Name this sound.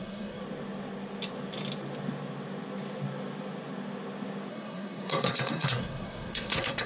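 workshop noise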